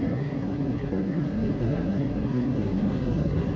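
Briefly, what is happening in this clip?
Freight train cars, mostly empty flatcars, rolling past close by.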